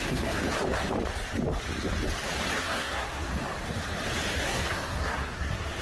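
Small waves breaking and washing onto a sandy lakeshore, with wind blowing on the microphone.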